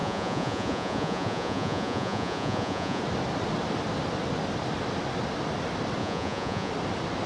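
Steady rush of ocean surf on a sandy beach.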